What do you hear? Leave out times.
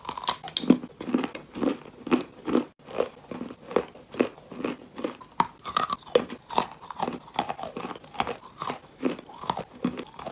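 Wet Ural clay being bitten and chewed: a continuous run of sharp, crunchy crackles and wet mouth sounds as pieces of the clay lump are bitten off and ground between the teeth.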